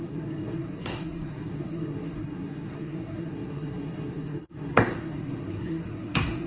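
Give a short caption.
Kenwood microwave oven running with a steady hum while cooking fish, with a few sharp clicks over it.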